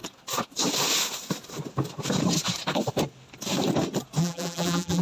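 Handling noises: irregular knocks, clicks and rustling as a plastic-wrapped air fryer is set down on a table and moved into place.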